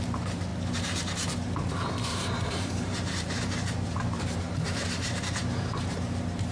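Stamping sponge rubbed and dabbed over card stock to spread ink: a faint, irregular scratchy rubbing in quick short strokes.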